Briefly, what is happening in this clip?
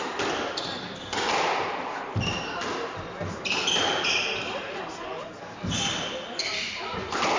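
Squash rally: the ball striking racquets and the court walls in a run of sharp hits, with shoes squeaking on the wooden floor.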